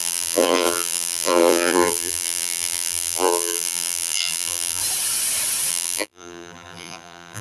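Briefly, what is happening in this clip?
Chopped red onion sizzling in oil in a steel pan, a steady frying hiss.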